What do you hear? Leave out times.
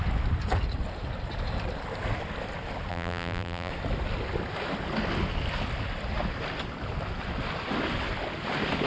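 Wind buffeting the microphone over the steady rush and splash of water along the hull of a small sailboat under way.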